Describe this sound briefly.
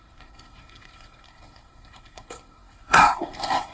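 Hand work on a rusty steel guillotine: a scraper working at flaking paint and tools clinking on the metal.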